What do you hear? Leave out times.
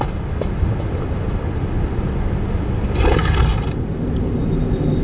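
A steady low rumble that slowly swells.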